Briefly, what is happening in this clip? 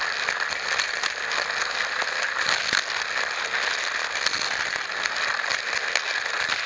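Hot Wheels Sizzlers car running at speed along plastic fat track, picked up by a camera riding on the car. Its small battery-powered electric motor gives a steady high whir, with frequent small clicks and rattles from the wheels and body on the track.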